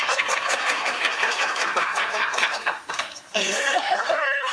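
People laughing hard in a long, rapid run that breaks off about three seconds in, followed by a few high, gliding voice sounds.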